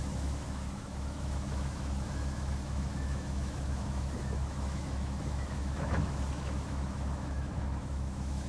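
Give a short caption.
Heavy truck's diesel engine running steadily at an even, low idle-like pace.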